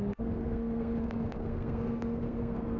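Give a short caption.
Benelli 600i's inline-four engine cruising at highway speed, a steady drone under rushing wind and road noise.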